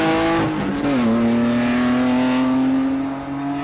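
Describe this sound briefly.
Race car engine at full throttle, pitch climbing.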